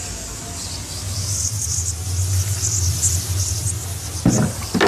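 Old wooden door knocked at about four seconds in, then rattled and scraped open for most of a second. A low steady rumble and a faint high chirring run underneath.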